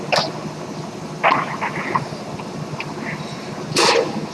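Tornado foosball table in play: a few sharp clacks and knocks of the ball being struck by the plastic men and hitting the table. The loudest comes about one and a half seconds in.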